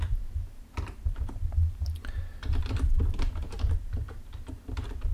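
Typing on a computer keyboard, a run of irregular key clicks as a password is entered.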